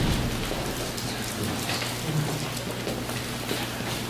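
A sharp thump right at the start that dies away within half a second, then steady room noise with a low hum and a few faint ticks.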